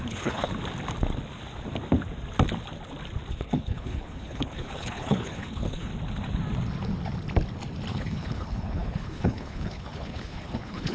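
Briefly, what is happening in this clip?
Paddling a sit-on-top kayak on the sea: paddle strokes splashing in the water, with irregular sharp knocks, over a steady rush of wind and water.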